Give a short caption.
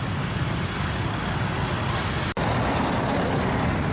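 Road traffic: motorbikes and cars passing on the road, a steady low engine hum.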